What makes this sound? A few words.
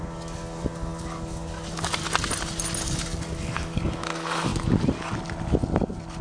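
footsteps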